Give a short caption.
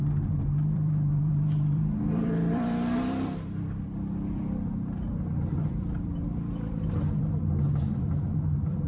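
Straight-piped, catless-header C7 Corvette Grand Sport's 6.2-litre V8 exhaust rumbling steadily at low city-driving revs, heard loud from the open-roof cabin.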